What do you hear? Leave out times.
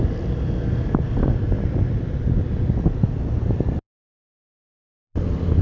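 Wind buffeting the microphone and road and traffic noise while riding a fixed-gear bike among passing motor vehicles, with frequent short knocks from bumps in the road.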